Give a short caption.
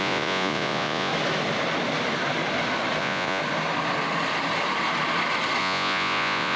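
Narrow-gauge steam train rolling along the track and pulling away, its running noise slowly fading with distance.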